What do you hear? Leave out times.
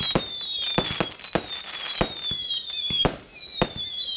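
Fireworks display.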